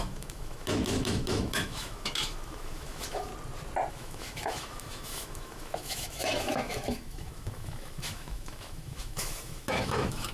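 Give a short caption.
Irregular clinks and knocks of metal utensils against an aluminium cooking pot, in several short bursts, some with a brief metallic ring.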